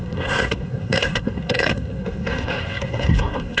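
Three short, noisy slurps through a straw from a paper fountain-drink cup, followed by a low thump and a sharp click near the end.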